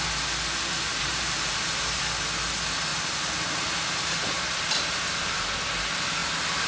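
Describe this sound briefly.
Sawmill carriage band saw running and ripping a slab off a monkeypod (rain tree) log, a loud, steady machine noise.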